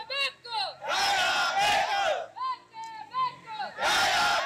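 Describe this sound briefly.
A crowd of protesters chanting slogans in call and response.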